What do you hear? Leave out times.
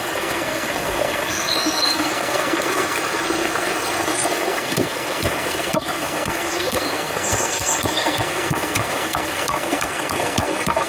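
Forest stream running steadily, with a few short high chirps.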